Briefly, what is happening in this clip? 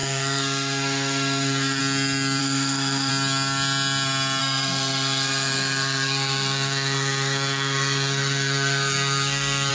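Cordless electric scissors buzzing steadily as their motor-driven blades snip through lining fabric.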